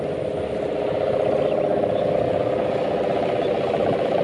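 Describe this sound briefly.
Sendaren kite hummer with a jointed ori-bamboo bow, droning steadily in the wind as a loud buzzing hum.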